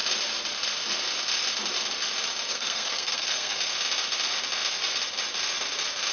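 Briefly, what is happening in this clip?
Longitudinal seam welding machine running a weld.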